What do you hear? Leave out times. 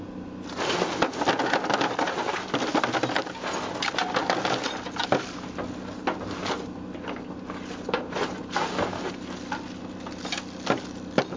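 Loose rocks and debris being scooped and stirred by hand in the bottom of a metal dishwasher tub: an irregular clatter of stones clinking and scraping against each other and the metal, with brief pauses.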